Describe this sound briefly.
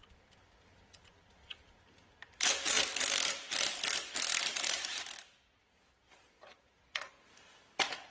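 A rusty bolt on the front gear cover of a 1936 Caterpillar RD-4 engine being loosened with a wrench and backed out: faint metal clicks.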